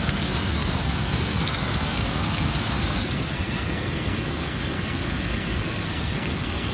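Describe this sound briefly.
Waterfall water rushing in a steady, even roar.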